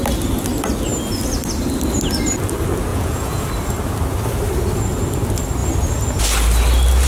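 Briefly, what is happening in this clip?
Campfire crackling under a steaming pot on a grill: scattered sharp crackles over a low steady rumble, with faint bird chirps now and then.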